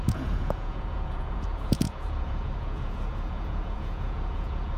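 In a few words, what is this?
truck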